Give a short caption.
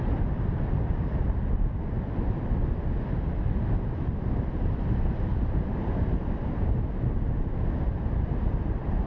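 Heavy wind noise on the microphone from the airflow of a paraglider in flight.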